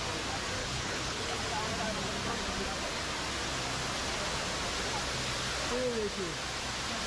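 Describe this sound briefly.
Steady rush of water falling down Dubai Mall's multi-storey indoor waterfall, with crowd voices chattering around it.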